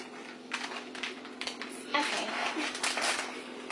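Plastic packaging crinkling and rustling as it is handled, with scattered light clicks. The crinkling is thickest between about two and three and a half seconds in.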